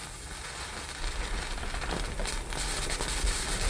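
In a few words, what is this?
rumble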